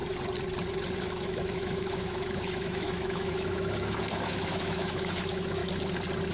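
A 15 HP Yamaha two-stroke outboard running in gear in a test barrel, with a steady hum. Its propeller churns and splashes the barrel water, which grows slightly louder about three and a half seconds in.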